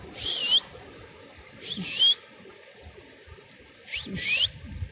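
A bird calling three times, about two seconds apart, each call a short raspy note that sweeps up into a whistle, over the faint steady rush of a shallow rocky stream.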